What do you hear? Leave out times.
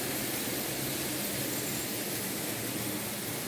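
Märklin H0 model BR 23 steam locomotive running on the track, pulling freight cars.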